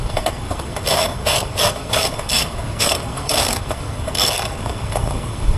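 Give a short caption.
A ratchet on a long extension and spark plug socket clicks in about ten short, irregular bursts as a spark plug is turned in its well in the cylinder head.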